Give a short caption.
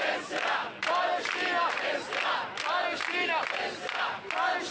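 A crowd of demonstrators shouting a chant together, with many voices overlapping and steady rhythmic clapping throughout.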